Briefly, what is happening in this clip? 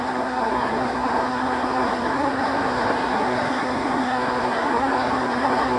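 Van's RV-6A light aircraft's piston engine and propeller droning steadily in flight at about 2,500 rpm, with a constant low hum and little change in level.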